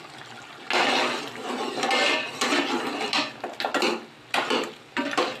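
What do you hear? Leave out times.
Metal ladle stirring a metal pot of mutton paya broth, clanking and scraping against the pot with the liquid sloshing.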